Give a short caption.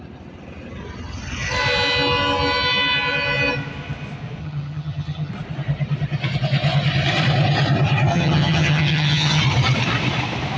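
A train passing.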